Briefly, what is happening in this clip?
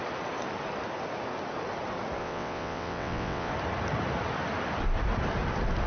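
Steady rain hiss with scattered small drop ticks.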